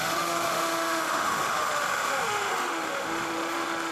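A 775 DC motor drives a 3D-printed dual impeller pump, running with a steady whine over a hiss of spraying, splashing water. The whine drops to a lower pitch about two seconds in and then holds while the pump shoots a jet of water.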